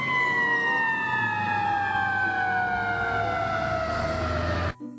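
Fire engine siren: one long tone sliding slowly down in pitch over a low rumble, cutting off suddenly near the end.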